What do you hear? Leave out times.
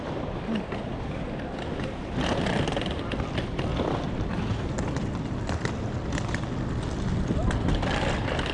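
Strong gusty wind buffeting the phone's microphone, a continuous rumbling rush that rises and falls.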